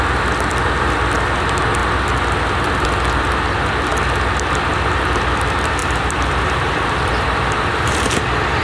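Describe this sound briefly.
JR West Kiha 187 series diesel multiple unit running slowly along the track, a steady diesel rumble.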